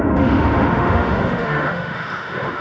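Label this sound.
jet engine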